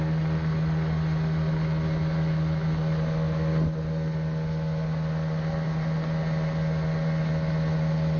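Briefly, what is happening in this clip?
A small motorboat's engine running steadily at cruising speed, a constant low drone.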